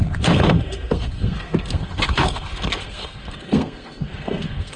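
Blue catfish thudding and flopping against the floor of an aluminum johnboat: a handful of separate knocks, the loudest about half a second in.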